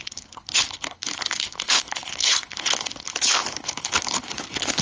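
Foil trading-card pack wrapper being torn open and crinkled by hand: irregular crackling with several sharp, loud rips of the foil.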